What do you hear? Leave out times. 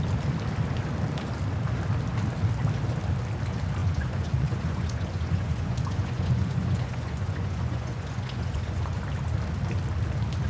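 Steady rain falling, a constant hiss with many separate drops ticking and splashing, over a steady low rumble.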